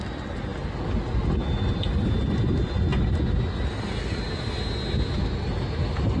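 Thunderstorm wind buffeting the microphone: a low rumble that swells in gusts about a second in and again around six seconds in.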